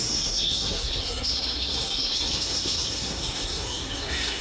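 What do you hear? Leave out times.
Several birds chirping and singing, with quick trills and short whistled calls overlapping throughout.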